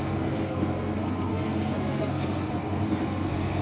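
Concrete mixer truck's engine running steadily at a constant speed while it discharges concrete down its chute.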